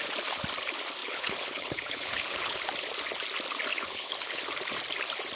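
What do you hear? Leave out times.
Irrigation water running steadily along a flooded field furrow, a continuous trickling stream. A couple of brief knocks cut through it.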